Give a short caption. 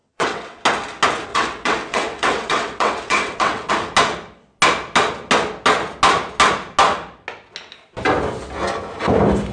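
Thin sheet-steel panel being handled and shifted against a car body: irregular clanks and scrapes of metal.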